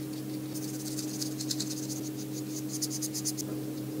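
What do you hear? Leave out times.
Thin paintbrush stroking and dabbing paint onto paper: faint, quick scratchy strokes in two spells.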